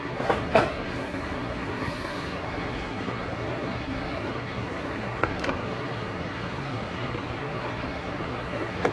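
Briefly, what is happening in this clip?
A few scattered clicks and knocks from hands fitting a plastic intake hose and its hose clamp.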